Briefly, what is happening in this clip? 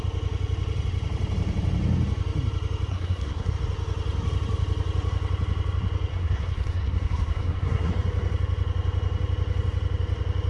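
Side-by-side UTV engine idling steadily.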